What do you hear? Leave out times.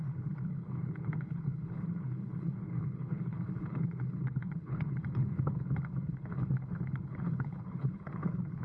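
Mountain bike climbing over paved and stone street surfaces, heard through an action camera: a steady muffled rumble of wind and tyre noise with frequent small rattles and knocks.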